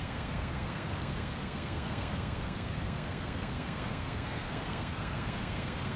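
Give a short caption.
Heavy rain falling steadily, an even, unbroken hiss of drops.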